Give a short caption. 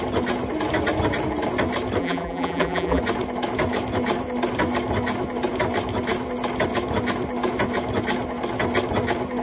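Electric sewing machine running at a slow, steady pace, sewing a decorative back-and-forth stitch along the folded edge of a quilt binding.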